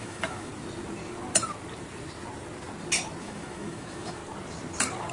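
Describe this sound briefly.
Onion pakoras deep-frying in hot oil in a steel kadai: a steady sizzle.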